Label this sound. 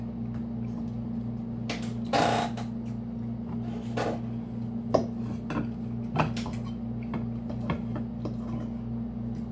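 cutlery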